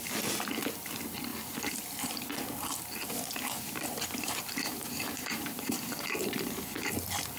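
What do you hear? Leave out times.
Close-miked biting and chewing of a crusty pollock roe baguette: a steady stream of crisp crunches from the crust.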